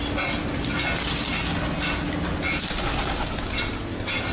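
Bird sounds in a tree where a wild pigeon is perched: a string of short calls spaced unevenly, a few each second, over a low steady hum.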